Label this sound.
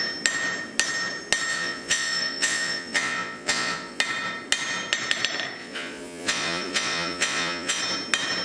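hammer on anvil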